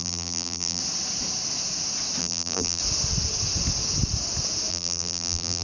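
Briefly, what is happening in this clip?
A steady, high-pitched insect drone. A few short clicks and knocks come through it.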